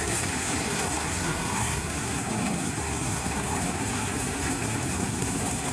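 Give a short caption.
Drag-race car engines.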